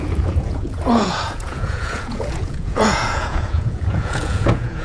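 Steady low rumble of a small fishing boat on the water, with two brief excited cries about a second and three seconds in and a sharp knock near the end.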